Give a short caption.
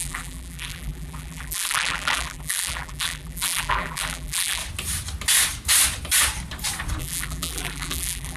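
Plastic window tint film crinkling and crackling as it is handled and pressed against car door glass, in irregular rustles.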